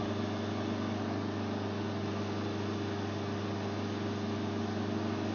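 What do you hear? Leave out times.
Steady hum of running workshop machinery: a low drone with a few higher tones above it, unchanging throughout.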